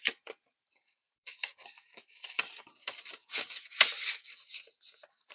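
Paper banknotes and a paper envelope rustling and crinkling as cash is handled and stuffed into the envelope, with a couple of light clicks at first and the loudest rustle near the end.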